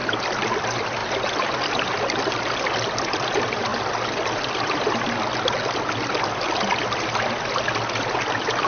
Targoszów, Poland - (878) Mountain brook
Recording of a mountain brook covered mostly with ice. The microphones were dropped onto the ice, close to the water current.
Recorded with DPA 4560 on Tascam DR-100 mk3.